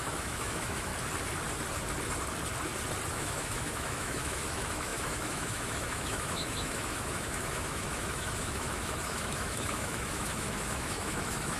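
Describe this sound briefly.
Steady rushing background noise outdoors.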